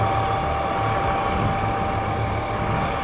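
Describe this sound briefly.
Xiaomi Mi Vacuum Cleaner Light cordless stick vacuum switched on.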